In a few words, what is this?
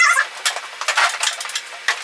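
impact driver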